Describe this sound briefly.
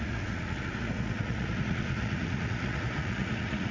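Steady low droning hum with sustained deep tones, an ambient background drone under the scene.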